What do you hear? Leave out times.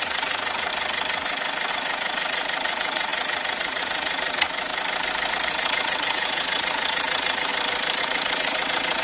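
Citroën 1.6 HDi four-cylinder turbodiesel idling with a steady diesel clatter, just after being started. It is a test run following replacement of the rocker cover and oil separator.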